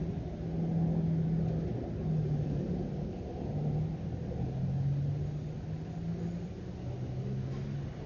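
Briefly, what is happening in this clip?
City street traffic: a vehicle engine's steady low drone that steps down in pitch a few times, over a low rumble of passing traffic.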